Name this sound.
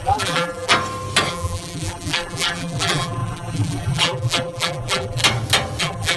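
metal chopping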